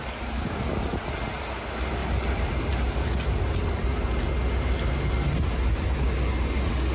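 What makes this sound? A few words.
outboard motor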